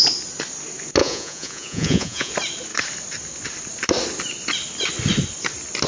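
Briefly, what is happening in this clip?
Scattered knocks and dull thuds of a basketball being handled and bounced on bare dirt, over a steady high insect drone.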